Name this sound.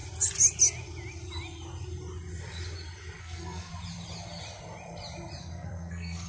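animal calls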